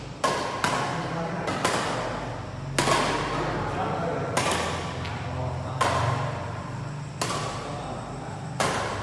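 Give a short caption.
Badminton rackets striking the shuttlecock in a fast doubles rally.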